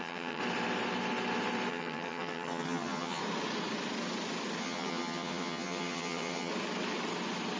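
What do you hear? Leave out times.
Truck engine running steadily to power a truck-mounted hydraulic crane lifting a marine diesel engine.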